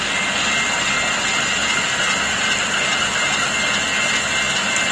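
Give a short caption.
Pair of Alco S2 diesel switcher locomotives running light past at low speed, a steady diesel engine sound that carries on as the units move away.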